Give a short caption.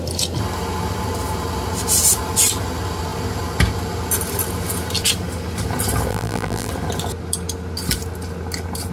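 Chopsticks clicking and scraping against a plastic mixing bowl as kimchi is stirred together with its seasoning sauce, with many quick clicks.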